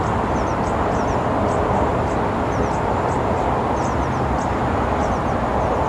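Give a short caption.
Steady roar of distant freeway traffic, cars passing in an unbroken wash of tyre and engine noise. Short repeated high chirps sound over it throughout.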